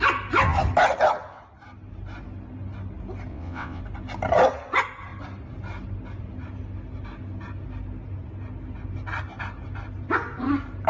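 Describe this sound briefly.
Pit bull–type dog barking.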